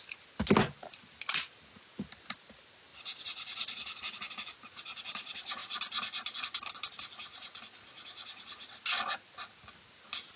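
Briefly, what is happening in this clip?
Marker tip scratching faintly on cardstock as a stamped sleigh is coloured in with a dark blue marker.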